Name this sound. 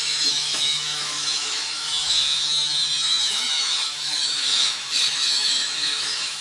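motor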